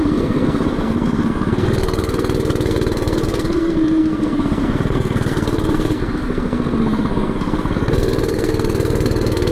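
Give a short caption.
Oryxearth 105cc four-stroke minibike engine running under the rider, its pitch rising and falling several times as the throttle is worked.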